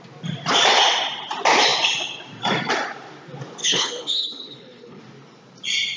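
Squash rally: the ball cracks off rackets and walls about once a second, with shoes squeaking on the wooden court floor. A quieter stretch of about a second and a half comes before a last burst of squeaks near the end.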